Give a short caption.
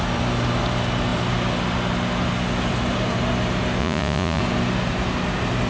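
Boom crane truck's engine running at a steady speed while it powers the crane through a lift, giving a constant low hum with no change in pitch.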